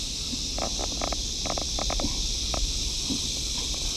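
Footsteps on a grassy dirt bank: a few short, soft steps in the first three seconds. Under them run a steady high insect hiss and a low rumble.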